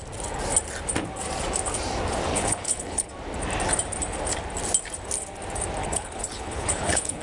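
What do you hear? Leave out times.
Puppies romping on a concrete floor: a run of light clicks and scuffs, with the metal of their collars and trailing leads jingling, over a steady low hum of the empty hall.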